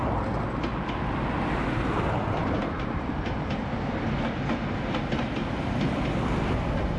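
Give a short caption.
Ex-DB Class 624 diesel multiple unit running along the line: a steady low engine rumble with the wheels clicking over the rail joints.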